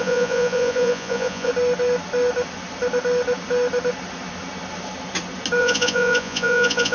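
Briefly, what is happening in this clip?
Morse code (CW) on 20 meters from a CW Flea QRP transceiver: one steady mid-pitched tone keyed in dots and dashes over band hiss.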